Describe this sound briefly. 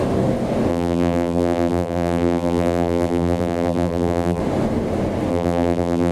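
1994 Thyssen inclined elevator running along its sloped track, heard from inside the cab: a continuous low hum and rumble of the drive and running gear.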